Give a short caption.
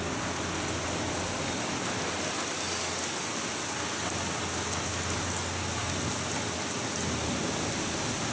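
Steady heavy rain during a thunderstorm, with a low rumble of thunder underneath.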